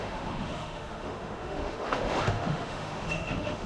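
Wind buffeting the microphone and choppy sea sloshing against a boat's hull, with a louder surge about two seconds in. Three short high beeps sound a little after three seconds in.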